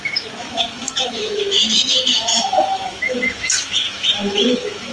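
Indian ringneck parakeet making soft, scattered chirps and low chattering mumbles, with one sharp click about three and a half seconds in.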